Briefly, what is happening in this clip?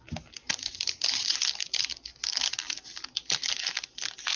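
A Topps baseball card pack's wrapper being torn open and crinkled by hand.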